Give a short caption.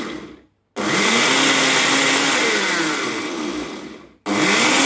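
Personal blender's motor blending chunks of beetroot, pineapple, ginger and citrus with a little water into juice. Two short pulses that each die away.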